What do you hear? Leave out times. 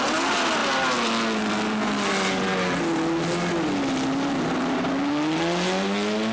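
Several GT race cars accelerating hard together, their overlapping engine notes rising and falling in pitch as they pull away.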